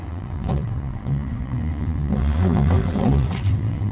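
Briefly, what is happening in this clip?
Cordless drill driving a screw into a bracket on a plywood box, its motor running in three short runs, the last one the longest.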